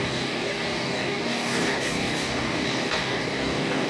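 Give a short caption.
Steady electric motor hum with a few faint clicks.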